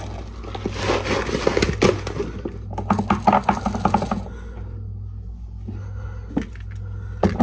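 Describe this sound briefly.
Coarse pink rock salt crystals poured from a plastic bag into a clear plastic grinder chamber.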